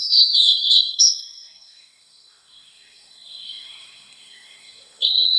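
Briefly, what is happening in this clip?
Oriental magpie-robin singing.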